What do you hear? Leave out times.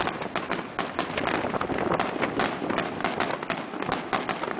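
Daytime fireworks barrage, a 'diana'.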